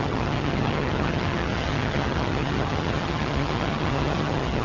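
Steady roar of the Iguazu Falls at the Devil's Throat: a dense, unbroken rush of falling water with a deep low rumble.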